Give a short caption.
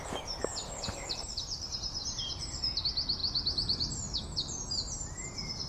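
Several songbirds singing at once, overlapping songs full of fast, high trills and repeated phrases, over a low steady background rumble.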